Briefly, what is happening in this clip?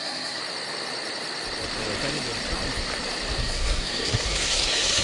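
Camp-stove cooking.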